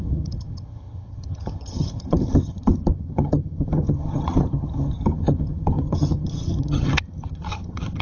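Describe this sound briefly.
Wind buffeting the camera microphone in a loud, steady rumble, with irregular clicks, rattles and knocks from a fishing reel being cranked and the rod handled against the kayak while a large striped bass is on the line.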